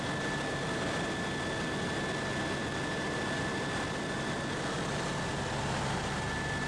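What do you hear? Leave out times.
Helicopter cabin noise in cruising flight.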